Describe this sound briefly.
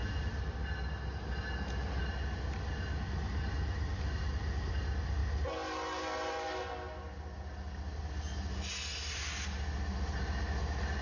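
Freight diesel locomotive's air horn sounding three long blasts as the train approaches a grade crossing, over a steady ringing from the crossing signal.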